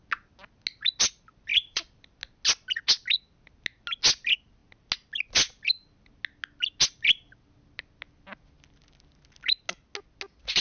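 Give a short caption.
Budgerigar chirping and chattering at its reflection in a mirror: a long run of short, sharp chirps and clicks.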